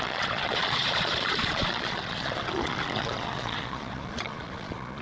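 Shallow lake water sloshing and splashing while a large hooked pike is brought in and landed by hand. The sound is loudest in the first couple of seconds, and a few sharp splashes or knocks come near the end.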